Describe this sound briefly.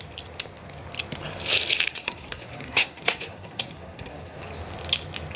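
Cooked mud crab shell being cracked and pulled apart by hand and the meat chewed close to the microphone: irregular sharp crunches and cracks among wet chewing.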